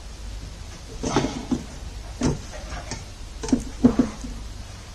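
Screwdriver tightening a screw through a metal mounting bracket into the back of a monitor: about half a dozen scattered light ticks and clicks as the tool turns in the screw head.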